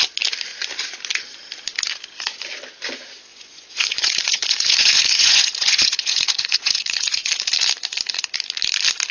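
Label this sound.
plastic wrapper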